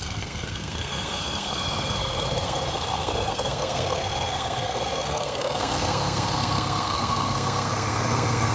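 Cordless jigsaw sawing through wooden hull planking, running steadily throughout. About five and a half seconds in, the sound changes to a lower, steadier hum.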